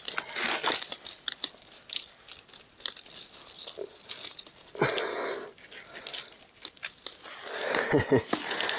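Loose beach pebbles crunching and clicking under footsteps and as a caught fish is set down on them, in scattered bursts, with a longer scrape about five seconds in and a cluster of louder crunches near the end.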